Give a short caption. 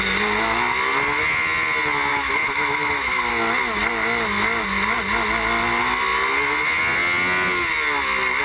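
Open-wheel race car's engine heard onboard while lapping.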